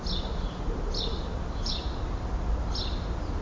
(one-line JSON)
{"title": "Ein Tag an meinem Fenster - 2020-04-01", "date": "2020-04-01 17:20:00", "latitude": "48.61", "longitude": "9.84", "altitude": "467", "timezone": "Europe/Berlin"}